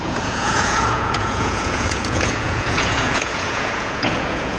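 Hockey rink sounds: skate blades scraping across the ice, with a few sharp clacks of sticks and pucks scattered through.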